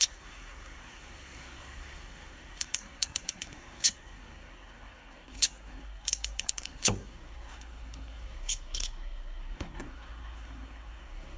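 Ratcheting crimping pliers clicking in quick short runs as they squeeze a brass butt connector onto two joined wires, with a few single clicks from handling, over a steady low rumble.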